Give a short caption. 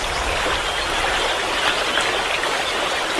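Steady, even rush of water on a river estuary, with a few brief high bird chirps scattered through it.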